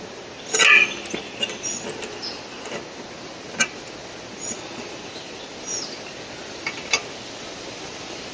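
Metal pipe fittings being handled and knocked together: one sharp clank about half a second in, then a few light clicks. Birds chirp faintly now and then.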